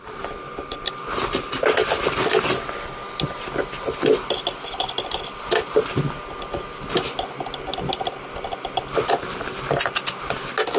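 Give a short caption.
Close handling noises of bench work on an amplifier chassis: irregular taps, clicks and rubbing as fingers handle a circuit board and a metal plate.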